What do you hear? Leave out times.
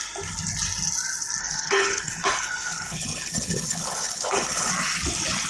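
Wooden spatula scraping and knocking against an aluminium kadai while stirring thick masala gravy, in irregular strokes with several sharp knocks.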